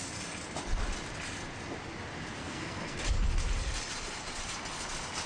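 Escalator machinery running with a steady rumble and clatter from the moving steps, with low thuds about half a second in and again about three seconds in.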